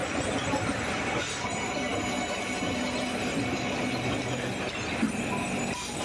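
Large sawmill band saw running and cutting through logs as they are fed past the blade, a dense steady mechanical noise with a high squealing whine that strengthens near the end.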